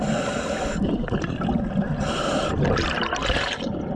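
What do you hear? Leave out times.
Water sound heard underwater by an action camera.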